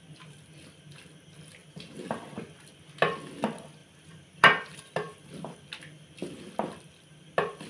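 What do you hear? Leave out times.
Wooden cooking stick stirring food in an aluminium pot, with irregular scrapes and knocks of the stick against the pot.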